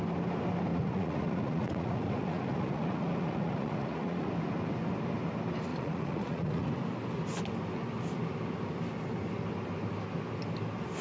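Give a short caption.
Car driving: a steady engine hum and road noise.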